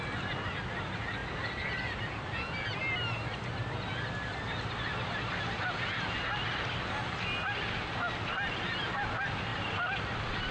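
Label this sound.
goose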